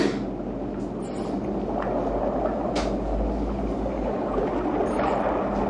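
Steady underwater ambience: a low, rumbling watery noise. There is a brief thump just after the start and faint clicks about two and three seconds in.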